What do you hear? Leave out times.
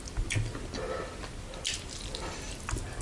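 Close-miked eating sounds: a person chewing and biting rice, curry and a raw green chilli, with many short crunchy clicks and wet mouth sounds. Groups of low thumps come and go.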